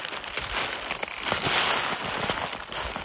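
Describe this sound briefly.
Hot tent fabric rustling and swishing as it is handled, pulled and raised over its poles, in a run of irregular swishes and short scrapes.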